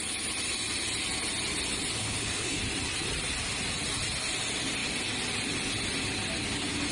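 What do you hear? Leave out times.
Cat.6 LAN-cable insulation extrusion line running: a steady, even machinery noise with no distinct knocks or changes.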